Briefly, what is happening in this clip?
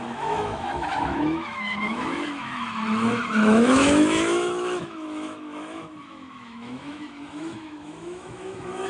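Cars doing donuts, their engines revving up and down over and over while the spinning rear tyres squeal and skid.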